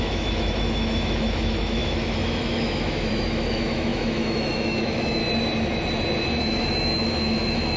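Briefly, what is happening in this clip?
WDP4B diesel-electric locomotive's 16-cylinder EMD two-stroke engine running steadily.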